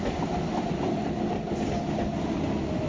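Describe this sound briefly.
EMU local train sounding a long multi-tone horn as it approaches.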